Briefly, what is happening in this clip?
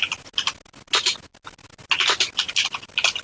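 Typing on a computer keyboard: several short runs of quick key clicks with brief pauses between them.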